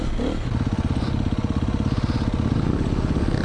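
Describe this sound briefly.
Off-road dirt bike engine running under load, revving up and down as it is ridden over rough, rocky ground.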